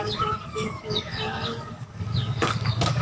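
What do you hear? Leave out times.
Outdoor yard ambience.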